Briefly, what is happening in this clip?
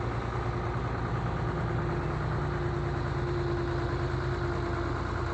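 Diesel engines of heavy earthmoving machinery, a padfoot soil-compacting roller with an excavator behind it, running steadily as a constant low drone.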